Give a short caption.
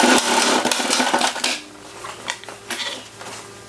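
Industrial lockstitch sewing machine running in short runs, stitching elastic in with a small stitch length and back-tacking.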